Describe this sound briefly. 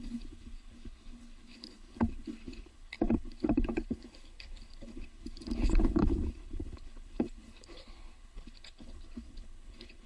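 Scuba diver's breathing heard underwater.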